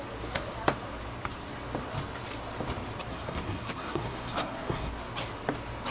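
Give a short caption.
Kitchen knife slicing raw stingray wing into strips on a cutting board: irregular sharp clicks and taps of the blade on the board.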